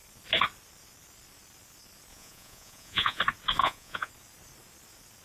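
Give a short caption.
Computer keyboard keys being typed in short runs.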